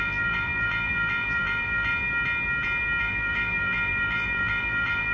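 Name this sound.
crossing bell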